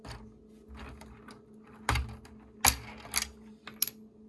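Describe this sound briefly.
Hard plastic Lego pieces clicking and tapping as a Lego airliner model is handled, in irregular clusters of sharp clicks with scattered single ticks later on.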